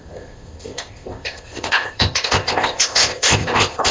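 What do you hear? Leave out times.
Lumps of coal and smokeless fuel clattering as they are put by hand onto the fire grate inside a steam engine's locomotive-style firebox, laying a thin bed of coal before the fire is lit.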